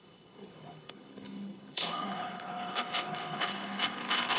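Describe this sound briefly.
Illy FrancisFrancis! X1 espresso machine.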